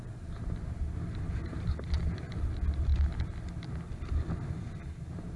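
Gusty wind rumble on the microphone of a moving electric scooter, uneven and low, with a few faint clicks.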